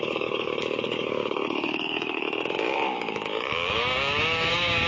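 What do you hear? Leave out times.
A two-stroke chainsaw running at a steady idle.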